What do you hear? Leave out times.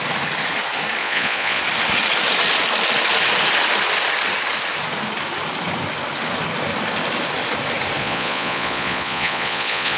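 Lego train running along plastic Lego track, a steady hissing rattle of wheels on the rails.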